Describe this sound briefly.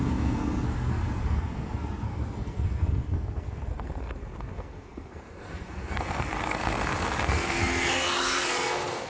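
2002 Mustang GT's 4.6-litre two-valve V8 running through a custom X-pipe exhaust with the cats, mufflers and resonator deleted, accelerating on the road, heard from a neighbouring car with road noise.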